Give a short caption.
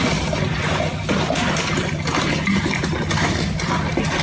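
Evapo-Rust liquid pouring from a plastic jug into a plastic pail, an uneven run of glugs and splashes, over a steady low hum.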